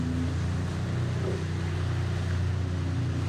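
Jet ski engine running at speed with a steady drone, over the hiss of rushing water and spray.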